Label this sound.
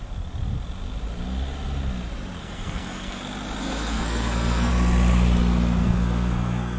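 car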